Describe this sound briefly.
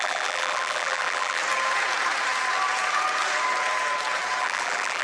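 Stadium crowd cheering a goal at a football match: a steady wash of crowd noise with a few long held tones over it.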